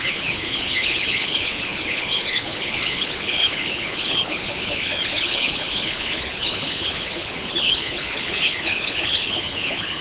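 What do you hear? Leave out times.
Many small birds chirping together, a dense, steady chorus of short, high, overlapping calls.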